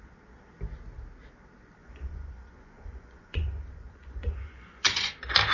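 Hands working at a fly-tying vise while a whip-finish tool ties off the thread: soft bumps and small clicks. Near the end come two sharper clicks as metal tools are handled on the table.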